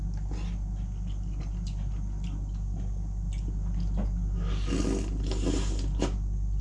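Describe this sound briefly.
Someone eating khinkali dumplings.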